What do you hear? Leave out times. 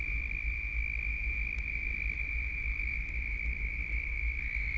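Large breeding chorus of southern toads (Bufo terrestris), played back from a vinyl LP.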